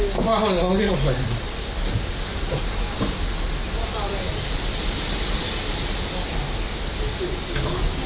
芹壁村, Beigan Township - Renovated house
Renovated house, Old house, Sound of the waves